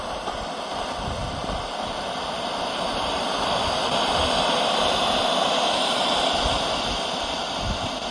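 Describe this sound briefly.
Radio of a National FM45 radio-cassette recorder playing a steady rush of static with no clear station coming through; the reception is poor because the set's antenna is missing.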